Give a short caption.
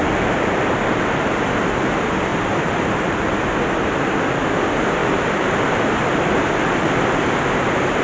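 A waterfall's falling water rushing steadily and evenly, with no change throughout.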